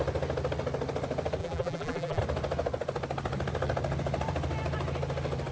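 Light helicopter running on the ground: a fast, even chop of the two-blade main rotor over a steady engine hum.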